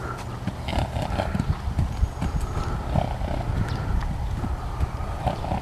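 A horse's hoofbeats on a gravel arena surface as the horse trots loose, a steady run of footfalls.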